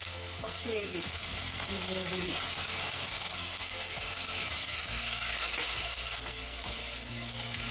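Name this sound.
frying onions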